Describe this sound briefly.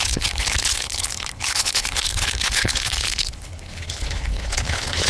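Dense crackling and sizzling from a shallow pan of ramen broth heating on a portable gas stove, mixed with the crinkle of a seasoning packet being emptied.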